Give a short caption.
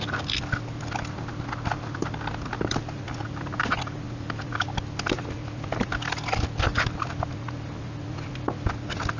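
Hard plastic housing of a Siemens VDO BSM fuse box being pried and broken apart: irregular cracks, snaps and clicks of plastic and tool, over a steady low hum.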